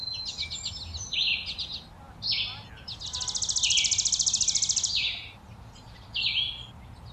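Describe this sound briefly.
Small songbirds at a seed feeder calling: many short, high chirps.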